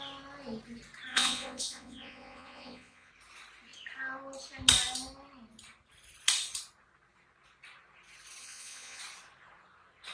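A voice making long, steady-pitched tones in two stretches, each sliding down in pitch at its end, with three sharp clicks about one and a half, five and six and a half seconds in.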